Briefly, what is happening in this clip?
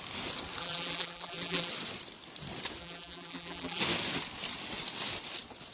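Plastic bags and clear plastic film crinkling and rustling as they are handled and pulled about, in uneven bursts.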